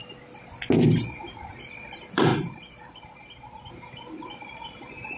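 Two loud knocks of kitchenware, about a second and a half apart, each dying away quickly. Faint bird chirps in the background.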